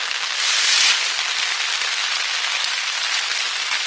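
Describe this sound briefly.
Steady rain falling, a dense even hiss.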